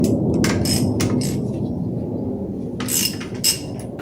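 Socket wrench clinking against the connecting-rod cap nuts in an Alfa Romeo 1.6 twin-cam engine block: light, faint metallic clinks in two scattered clusters, about a second in and again about three seconds in.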